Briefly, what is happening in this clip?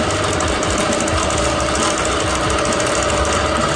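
Bernina Q24 longarm quilting machine stitching continuously while free-motion quilting a feather fill.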